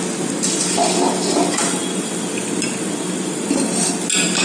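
Glass cake bowl set down inside an aluminium pressure cooker and the cooker's lid fitted on: light scrapes and clinks of glass and metal, with two sharper clicks near the end.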